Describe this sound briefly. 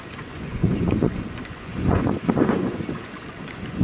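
Footsteps wading through shallow water.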